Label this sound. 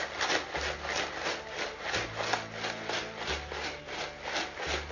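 shaken ice jar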